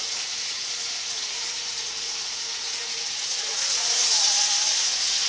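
Sesame oil, olive oil and butter sizzling in a hot frying pan as pieces of cod are laid in. The sizzle grows louder about three and a half seconds in.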